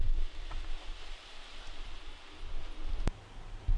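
Wind rumbling on the microphone with faint rustling. A sharp click a little over three seconds in, after which the sound drops to quiet room tone.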